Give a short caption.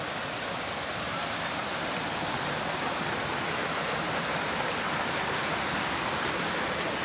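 Steady rush of flowing water over rocks, with a few faint short chirps.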